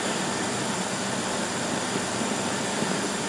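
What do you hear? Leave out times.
Steady, even rushing noise that does not change in level, with a couple of faint clicks.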